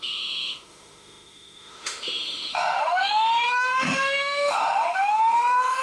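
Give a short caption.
Simplex TrueAlert fire alarm horns sounding.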